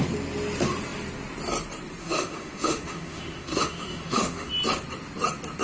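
Large steel tailoring shears cutting through printed fabric: a string of sharp snips as the blades close, about two a second, the first one the loudest.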